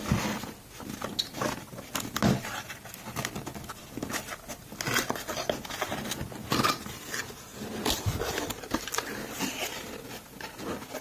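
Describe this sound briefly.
Cardboard box being opened and unpacked by hand: handling and tearing of the cardboard and tape.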